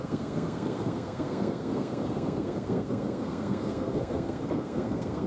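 Heavy surf breaking against rocks, with strong wind buffeting the microphone: a steady, loud rushing noise.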